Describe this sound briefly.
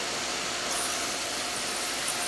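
CNC vertical machining center milling a cast metal housing with an end mill under a coolant jet: a steady hiss of coolant spray and cutting noise over the spindle's running hum.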